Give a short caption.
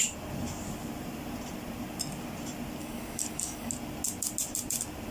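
Hard plastic toy bangles being handled, giving sharp little clicks and taps.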